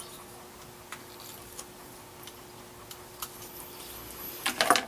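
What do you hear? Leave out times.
Light metal scraping and small clicks as the drilled holes in a metal bracket are deburred by hand at a drill press vise.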